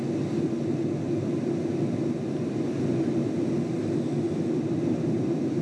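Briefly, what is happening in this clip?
Steady cabin roar of a Boeing 777-200 airliner climbing after takeoff: engine and airflow noise heard inside the cabin from a window seat by the wing, deep and even throughout.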